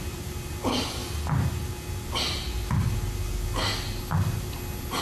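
Dumbbells being lifted and set back down on a hard floor in turn during plank rows: several soft, dull thuds about a second or so apart.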